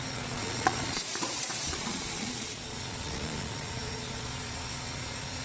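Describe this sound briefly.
Automatic cable tie machine at work.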